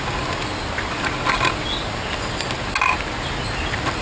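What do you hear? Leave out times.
Chipmunks shucking corn: faint, scattered crackles and clicks of gnawing and husking.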